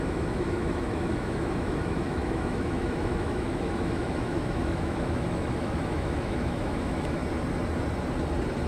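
Steady flight-deck noise inside an Airbus A330 on its descent: an even rush of airflow and engine noise that holds without change.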